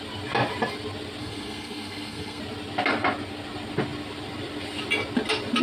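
Aluminium steamer clanking as its tier is handled and set onto the pot on the gas burner: one sharp metal knock, a double knock and a single knock a few seconds later, then a quick run of lighter clinks near the end.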